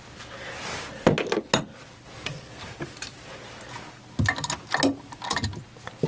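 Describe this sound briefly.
Irregular metallic clicks and clanks of a wrench, with short ratcheting runs, on the alternator mounting bolts of a sailboat's inboard engine. The bolts are being loosened to take up slack in a loose alternator belt.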